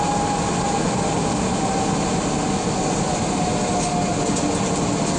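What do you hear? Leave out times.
Docklands Light Railway train heard from inside the carriage, running with a steady rumble while its motor whine falls slowly in pitch as it slows into a station.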